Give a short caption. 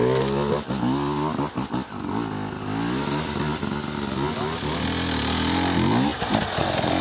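Enduro dirt bike engine revving up and falling back again and again, the throttle blipped and chopped off sharply several times as the bike works over steep, rough ground.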